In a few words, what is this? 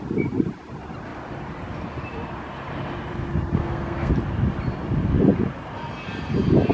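wind noise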